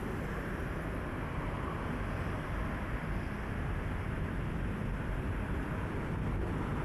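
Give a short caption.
City road traffic: cars driving past in waves that swell and fade, over a steady low hum.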